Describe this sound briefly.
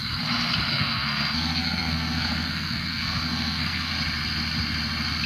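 Distant John Deere loader tractor's diesel engine running steadily while it maneuvers round hay bales with its front grapple.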